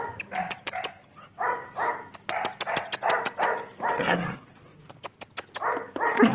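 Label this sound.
dog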